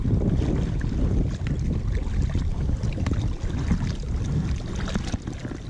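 Wind rumbling on the microphone, with river water sloshing around a landing net and wading legs.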